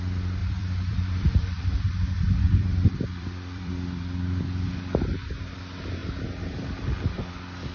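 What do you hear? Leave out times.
A steady low motor hum runs in the background, with wind rumbling on the microphone. A few sharp knocks stand out.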